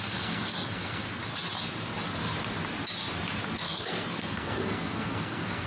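Metal spatula scraping and stirring mashed potato masala in an iron pan, in irregular strokes about once a second over a steady low hum.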